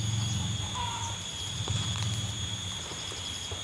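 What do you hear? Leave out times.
Steady high-pitched insect drone from crickets or cicadas in the plantation trees, over a low hum, with two short faint chirps.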